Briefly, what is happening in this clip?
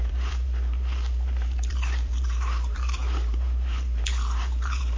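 Chunks of freezer frost being bitten and chewed.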